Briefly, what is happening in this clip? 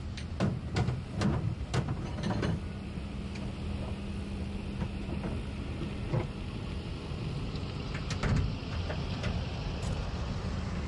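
Heavy truck's diesel engine idling with a steady hum, broken by scattered sharp knocks and clanks.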